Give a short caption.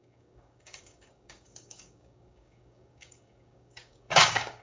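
Tape and paper being handled on a homemade balloon pop-it: scattered soft crinkles and clicks.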